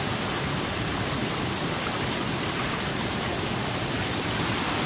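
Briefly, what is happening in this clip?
Whitewater rapids of a river rushing over boulders: a steady, unbroken rush of water.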